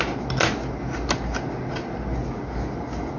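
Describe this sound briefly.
Small screwdriver turning a laptop's heatsink retaining screw, the tip clicking in the screw head.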